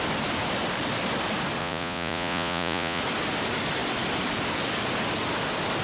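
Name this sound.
waterfall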